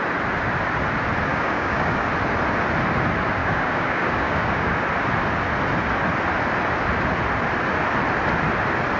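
Steady rush of Baltic Sea surf breaking on a sandy beach, mixed with wind noise on the microphone, with no separate events standing out.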